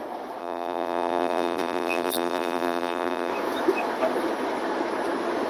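Steady road and engine noise inside a Freightliner semi-truck's cab while it cruises at highway speed, an even drone that grows slightly louder after about a second.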